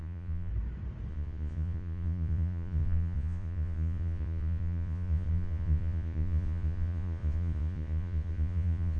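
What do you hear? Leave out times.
Steady low rumble of a car driving, heard from inside the cabin: tyre and road noise with the engine running under it.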